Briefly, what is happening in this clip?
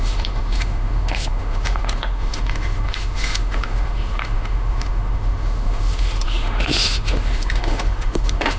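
Close-miked eating: a person biting into and chewing crunchy raw dipping vegetables, with irregular crisp crunches throughout.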